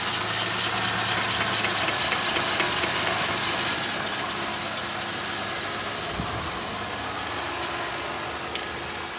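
1995 Toyota Camry's engine idling in drive while the lifted front wheel's bare brake rotor and hub turn freely, with faint fast ticking over a steady hum in the first half.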